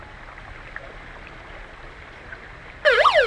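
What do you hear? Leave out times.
Underwater hockey referees' underwater siren, heard through the water, sounding the signal that stops play: two loud, fast-warbling blasts.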